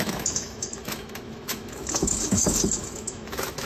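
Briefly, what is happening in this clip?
White chocolate chips poured from a bag into a stainless steel mixing bowl of nuts, a rapid clatter of small clicks against the metal and each other.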